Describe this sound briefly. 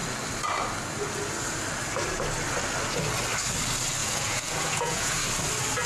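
Raw chicken pieces frying with onions in hot oil in a karahi, a steady sizzle as they are stirred with a spatula.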